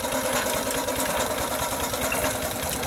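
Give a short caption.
5/8-scale Wood Brothers steam traction engine running as it drives.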